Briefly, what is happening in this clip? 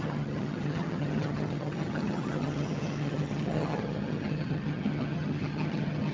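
Three triple-headed Victorian Railways steam locomotives (D3 639, A2 986 and R761) hauling a passenger train, their rapid exhaust beats growing steadily louder as they approach and pass.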